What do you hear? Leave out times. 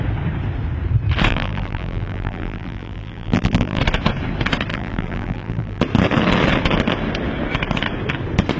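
Aerial fireworks display.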